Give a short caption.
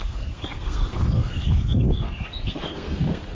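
Footsteps of a person walking on a gravel and dirt track, an uneven run of low thuds.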